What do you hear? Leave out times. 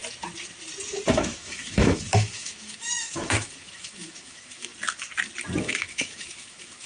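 Egg and egg white being added to a stainless steel mixing bowl.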